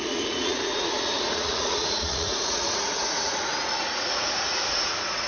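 Twin 80 mm electric ducted fans of a Freewing MiG-29 RC jet at takeoff power on the takeoff roll: a loud rushing whine that rises in pitch, then grows a little fainter near the end.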